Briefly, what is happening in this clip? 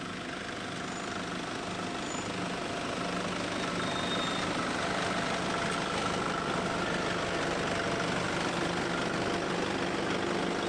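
Four-wheel-drive wagon engines running as the vehicles crawl slowly over a dirt bush track.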